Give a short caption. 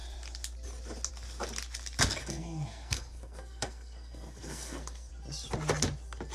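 Foil trading-card packs and plastic wrapping being handled: bursts of crinkling and rustling with sharp clicks and taps as the packs are shuffled and set down, over a steady low hum.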